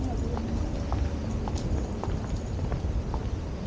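Footsteps of someone walking on a paved path, short clicks at about two steps a second, over a steady low rumble.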